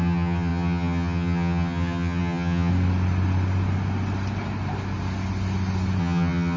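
Diesel engine of a large Caterpillar hydraulic excavator running steadily while it digs, a constant low hum. It cuts off suddenly near the end.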